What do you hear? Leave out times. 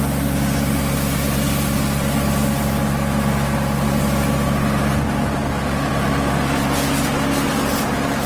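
The diesel engine of a Tamrock Ranger 500 hydraulic crawler drill rig running steadily at a constant speed.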